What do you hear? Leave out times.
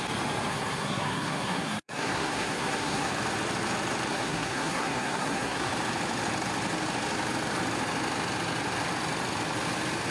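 A small single-cylinder stationary engine and the belt-driven rice-milling machinery it powers run steadily together, making a loud, dense mechanical din. It is broken by four momentary dropouts.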